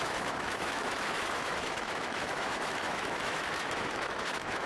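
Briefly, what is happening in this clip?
Wind blowing hard across the camera microphone under a supercell: a steady, loud rushing noise that flickers with the gusts.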